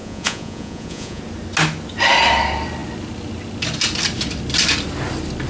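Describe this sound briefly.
N scale track sections with a plastic base being clicked together and slid across a paper-covered tabletop: a small click.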